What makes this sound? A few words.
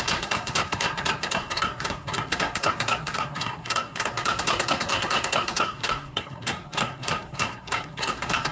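power hammer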